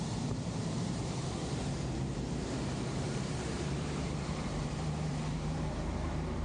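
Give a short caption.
Heavy rain and muddy stormwater rushing along a roadside channel into a culvert: a steady rushing noise with a low rumble underneath.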